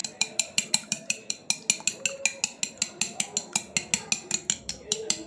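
A metal spoon beating raw eggs in a bowl, clinking against the side of the bowl in a steady rhythm of about six strokes a second.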